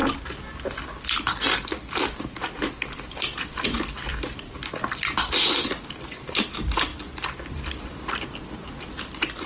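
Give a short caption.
A person chewing and biting very tender pork rib meat, with many irregular wet mouth clicks and smacks.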